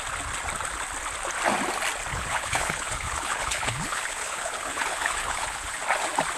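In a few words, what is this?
stream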